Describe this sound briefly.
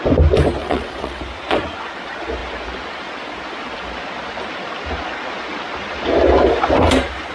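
Knocks, bumps and scrapes of a large empty water tank being tipped and shifted over ground and logs. They come in irregular bunches.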